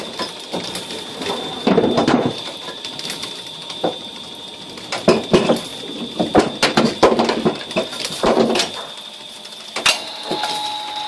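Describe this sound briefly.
String pinsetter of a skittle alley at work: its electric motor whines while cord spools reel the pins up and let them back down, with frequent clacks and knocks of pins and rattling of the mechanism. A lower hum starts and stops several times.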